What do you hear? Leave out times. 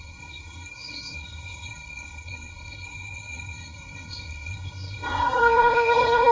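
Sri Lanka Railways Class M11 diesel-electric locomotive approaching, its sound growing steadily louder.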